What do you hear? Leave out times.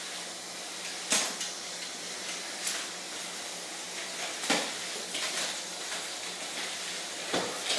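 Lego spinner combat robots clashing: the plastic Lego parts and spinning weapons clatter and knock in a string of sharp hits.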